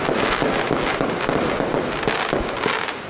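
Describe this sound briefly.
Evolution Fireworks Crackling Purple, a 36-shot 25 mm firework cake, firing shot after shot. Sharp bangs of launches and bursting shells come at an uneven pace, and the sizzling crackle of crackling stars follows many of the bursts.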